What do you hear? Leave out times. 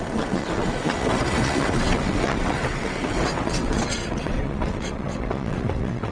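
Polson Logging Co. No. 2, a 2-8-2 steam locomotive, approaches and passes close by with a freight train. The wheels clatter and knock over the rail joints with a thin wheel squeal, and the sound grows steadily to its loudest as the engine and tender go by.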